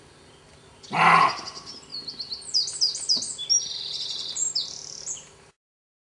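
A single short, harsh bark from a European roe deer about a second in, the loudest sound here, followed by a small bird singing a quick run of repeated high chirps. The sound cuts off abruptly near the end.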